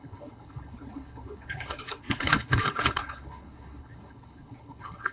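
A plastic DVD case handled and turned over in the hands: a quick cluster of light clicks about two to three seconds in, then a few fainter clicks near the end.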